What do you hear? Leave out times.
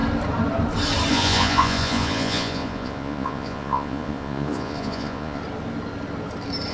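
Black tinter paint pouring from a tin's pouring lid into a mixing cup on a scale.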